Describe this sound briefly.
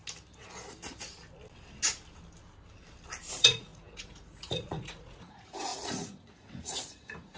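Tableware clinking during a meal: scattered knocks and clicks of a stainless-steel ladle and bowls, with quiet eating sounds between.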